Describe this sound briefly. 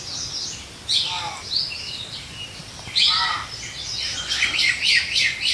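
Small birds chirping in quick runs of short, high notes, with a few louder calls mixed in, all faint.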